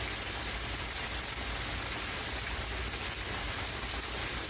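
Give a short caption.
Steady rain falling on trees, lawn and patio, with scattered close drops ticking through the hiss.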